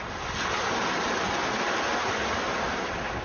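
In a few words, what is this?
sea waves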